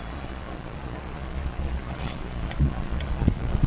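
Outdoor street ambience with an uneven low rumble of wind on the microphone and a few faint knocks in the second half.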